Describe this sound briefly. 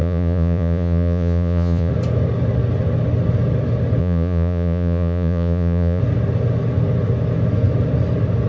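Steady low rumbling hum of background machinery, unchanging throughout, with a few faint clicks scattered through it.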